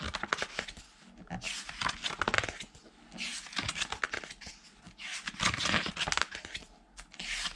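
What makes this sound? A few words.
book pages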